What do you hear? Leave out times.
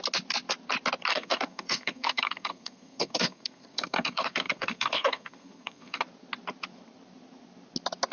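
Computer keyboard typing.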